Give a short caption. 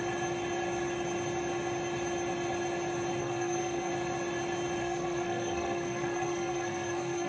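Vacuum cleaner running steadily: an even rush of air under a constant motor hum with a strong steady whine.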